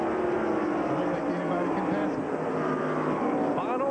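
NASCAR stock car V8 engines running at speed on the track, their engine note sliding slowly down in pitch.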